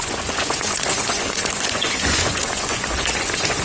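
Beer-battered, panko-crusted wagashi cheese slices frying in hot vegetable oil: a steady sizzle with many small crackles and pops.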